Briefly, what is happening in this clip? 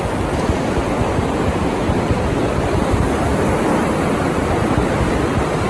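Ocean surf breaking and washing in over a shallow sandy beach, a steady rushing wash, with wind buffeting the microphone in a low rumble.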